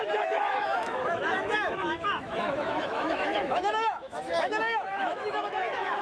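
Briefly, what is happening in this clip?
A dense crowd of people talking and calling out at once: many overlapping voices, with no single speaker standing out.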